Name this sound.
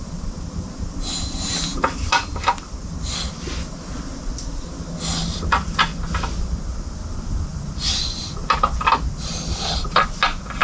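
crankshaft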